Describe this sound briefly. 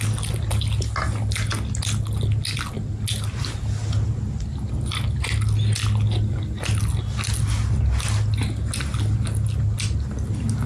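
A person chewing steamed chicken momos: many short mouth clicks and smacks over a steady low hum.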